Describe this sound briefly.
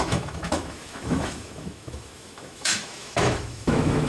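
Front-loading washing machine being loaded and started.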